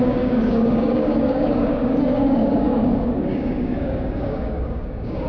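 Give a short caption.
Live sound of a futsal match in a large sports hall: thuds of the ball on the parquet floor with players' voices, echoing in the hall.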